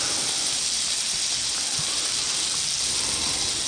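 Ribeye steak sizzling steadily in bacon grease on a hot Blackstone flat-top griddle.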